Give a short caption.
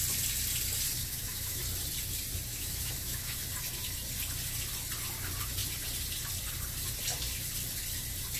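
Kitchen sink tap running while a measuring cup is washed by hand, a steady splashing hiss with a few faint clinks.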